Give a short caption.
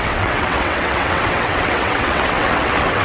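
Heavy rain coming down, a steady even hiss.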